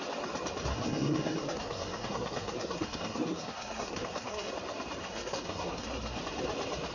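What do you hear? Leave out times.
Steel wheels of a pedal-powered vélorail rolling along old railway track.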